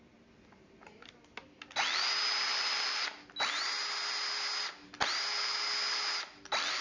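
Craftsman V20 cordless drill/driver in first (low) speed gear, clutch turned to drill mode, triggered four times. About one and a half seconds in, then every second and a half or so, the motor spins up with a rising whine to a steady high whine and stops abruptly on release, its built-in electric brake halting the chuck. A few light clicks of handling come before the first run.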